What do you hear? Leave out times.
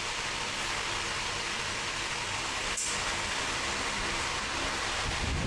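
Steady room hum like a running fan.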